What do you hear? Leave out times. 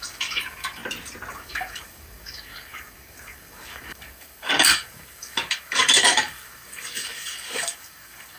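Scattered clicks and knocks of a metal hand-lever citrus press as orange halves are loaded and squeezed, with juice dripping into a metal bowl.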